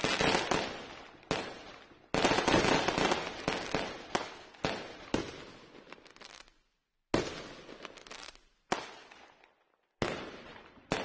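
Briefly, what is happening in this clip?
Fireworks display: dense volleys of shell bursts and crackling, which stop abruptly a few times into brief near silence.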